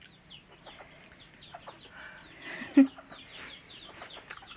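Chicks peeping: a steady stream of short, high, falling chirps, with one brief louder sound about three seconds in.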